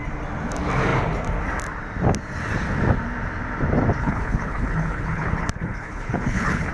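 Engine and road noise inside a moving bus: a steady low rumble with scattered rattles and knocks from the body and fittings.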